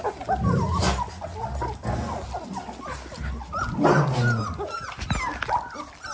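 Dalmatians whimpering, with many short high squeaks and one longer falling whine about halfway through.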